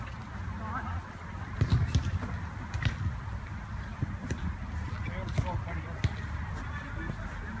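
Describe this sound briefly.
A futsal ball being kicked during play: a few separate sharp thuds.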